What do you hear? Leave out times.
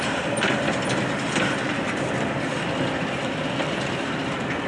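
Intermodal freight train cars rolling past close by.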